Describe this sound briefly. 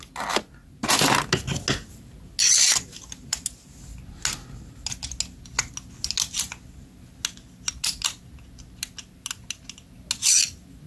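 Scattered metal clicks and short scrapes of a screwdriver working inside the steel body of a Master Lock Pro Series 7045 padlock as the lock is taken apart to get at its core.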